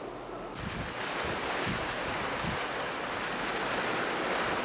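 Floodwater rushing through a breach in an earthen embankment: a steady, heavy rush of churning water that swells about a second in, with low rumbles underneath.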